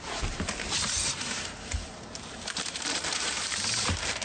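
Rustling and crinkling of plastic-bagged items being dug out of a cardboard file box, in two bouts with a few light knocks.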